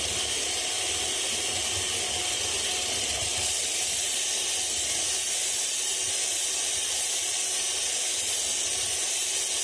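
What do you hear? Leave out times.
Electric hand mixer running with its beaters in a bowl of eggs and sugar: a loud, steady, noisy motor drone.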